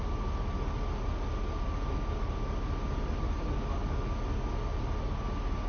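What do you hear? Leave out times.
Truck engine idling steadily, with a thin steady whine held above the engine note.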